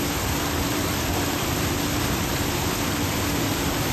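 Steady, even rushing noise with a faint low hum underneath.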